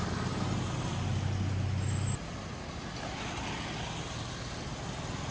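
Steady low engine rumble that cuts off abruptly about two seconds in, followed by quieter street noise with passing traffic.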